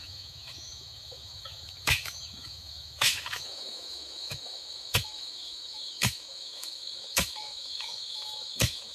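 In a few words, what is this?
knocking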